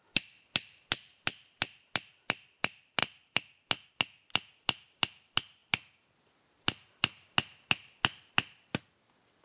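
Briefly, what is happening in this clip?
Machete blade striking a thin bamboo stick.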